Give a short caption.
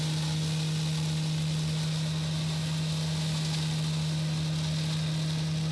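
Kubota MX5100DT tractor's four-cylinder diesel running at a steady working speed while driving a PTO-powered Land Pride flail shredder, its spinning rotor adding a steady high hiss as it cuts grass.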